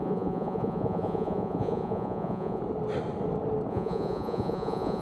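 Wind buffeting the microphone of a camera on a moving bicycle: a loud, steady rush of low noise. Faint high chirps come in near the end.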